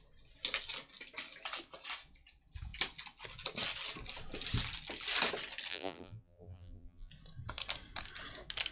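Trading cards and a foil card pack being handled at close range: an irregular run of small crackles and rustles from card stock and the crinkly foil wrapper, pausing briefly about six and a half seconds in before starting again.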